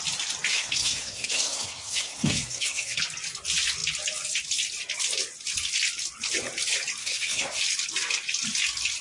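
Water running from a tap and splashing over a handful of keezhanelli herb being rinsed under it, spattering irregularly onto the concrete below. There is a single short low bump about two and a half seconds in.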